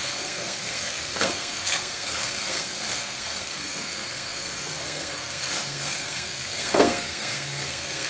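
Grated carrot cooked down with milk and sugar sizzling quietly in a non-stick pan while a spatula stirs it, with a few scraping strokes, the loudest about six and a half seconds in. The mixture is drying out and turning sticky near the end of its cooking.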